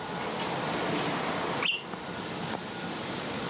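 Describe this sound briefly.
Short, high-pitched bird chirps.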